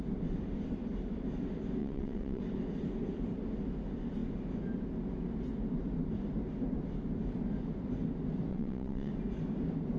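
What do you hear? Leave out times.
Interior running noise of a Moscow Metro 81-760A/761A "Oka" car travelling in a tunnel between stations: a loud, steady rumble of wheels on rail and the traction drive, with no change in pace.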